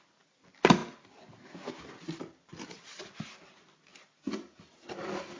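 Cardboard box and its contents being handled as a mask and costume are pulled out. A sharp knock comes about half a second in, then irregular rustling and scraping with small clicks.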